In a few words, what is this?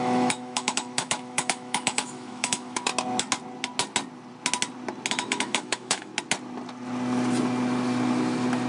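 compressor lid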